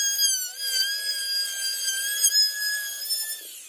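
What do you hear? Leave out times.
Short bursts of a cordless drill driving screws into plywood.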